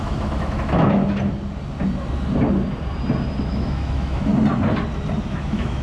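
Excavator's diesel engine running steadily under load while its steel bucket lifts the trailer's steel loading ramp, with a few metal clanks and scrapes.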